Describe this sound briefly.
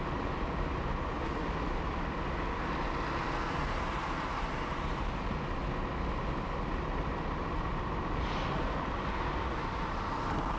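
Steady road noise of a car driving at freeway speed: tyre hum and wind hiss.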